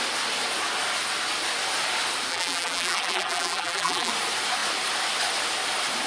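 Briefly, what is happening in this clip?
Steady, even rushing noise throughout, with no tapir call heard.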